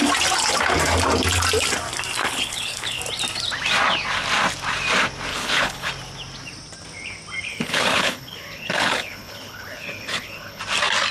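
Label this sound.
shovel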